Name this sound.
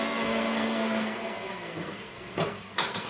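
motor appliance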